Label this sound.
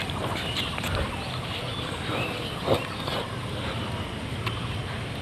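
dog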